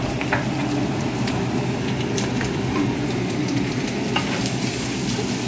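Chopped leftover roast pork (lechon) frying for sisig in a skillet, sizzling steadily with scattered sharp pops and crackles.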